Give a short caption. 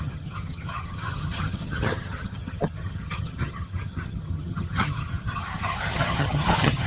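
Three dogs, one a Great Pyrenees, playing and chasing on dry grass: scattered thuds and scuffles of paws with panting, over a steady low rumble.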